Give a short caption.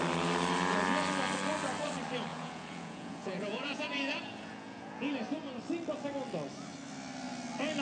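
Several 70 cc street-class racing motorcycles passing close at speed, their engines revving high at several pitches at once.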